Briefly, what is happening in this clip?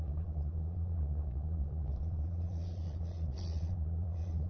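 Car engine idling, a steady low rumble heard from inside the cabin.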